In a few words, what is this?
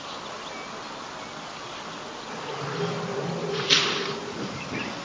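insect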